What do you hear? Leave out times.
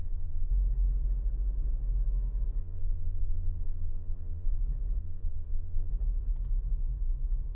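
Steady low rumble of a car driving slowly along a street, heard from inside the cabin: engine and tyre noise.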